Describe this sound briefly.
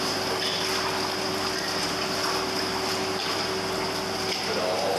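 Water churning and splashing steadily as a Doberman paddles through a pool, over a steady machine hum.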